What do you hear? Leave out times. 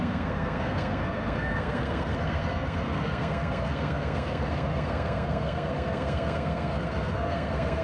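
Diesel freight locomotives approaching.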